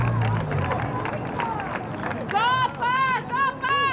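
Excited voices shouting and cheering at a soccer goal celebration. Mixed chatter gives way, about two and a half seconds in, to several loud, high-pitched yells in quick succession.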